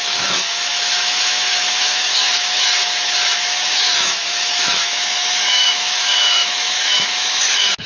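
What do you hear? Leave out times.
Angle grinder with a sanding disc grinding the flat of a steel cleaver blade: a steady high whine over a gritty hiss.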